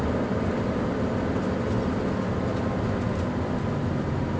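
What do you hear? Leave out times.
Cummins ISL inline-six diesel engine of a 2011 Gillig Low Floor transit bus running at a steady, even pitch.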